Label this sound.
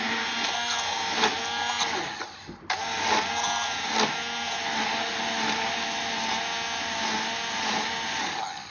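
immersion blender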